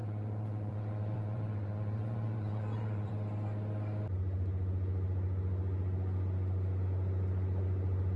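Steady low hum of factory machinery in a battery plant, which shifts abruptly to a deeper, stronger hum about four seconds in.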